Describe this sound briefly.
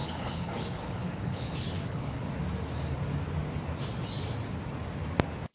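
Birds chirping and calling over a steady high insect drone and a low background rumble.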